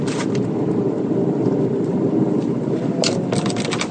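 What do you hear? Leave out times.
Scattered light clicks and knocks of chair parts being handled over a low background hum.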